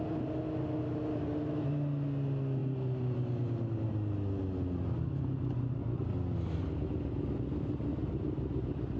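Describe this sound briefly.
Motorcycle engine heard from the rider's seat, pulling away and accelerating through the gears.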